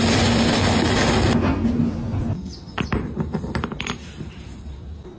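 Water poured onto a freshly cast metal ingot in its mould hisses loudly as it boils off the hot metal, stopping abruptly about one and a half seconds in. About two and a half seconds in, the small metal ingot clatters onto concrete, a quick run of sharp knocks as it bounces and settles.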